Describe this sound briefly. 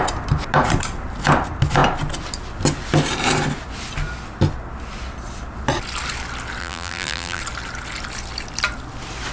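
Kitchen knife chopping burdock root on a wooden cutting board.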